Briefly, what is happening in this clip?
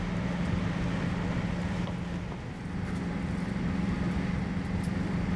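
Steady hum of a parked Boeing 787's cabin air system: a constant low drone under an even rush of air.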